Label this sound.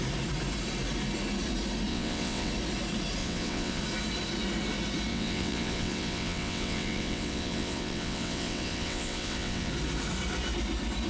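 freight train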